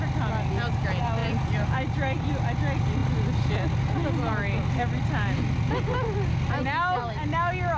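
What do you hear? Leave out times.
Several women chatting and laughing over one another, with a vehicle engine idling steadily underneath.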